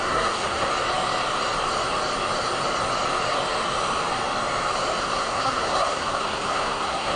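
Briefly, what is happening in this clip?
Black+Decker KX1800 heat gun blowing hot air steadily to dry water-based paint on a board.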